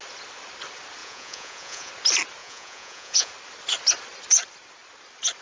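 Short high-pitched squeaking calls, about seven in a row, the first and longest a little over one and a half seconds in, over a steady hiss. These are the peeping of white stork chicks in the nest.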